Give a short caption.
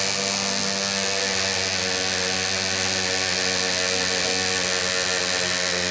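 Pneumatic engraver handpiece running as its graver cuts into a metal motorcycle engine cover: a steady buzz with air hiss.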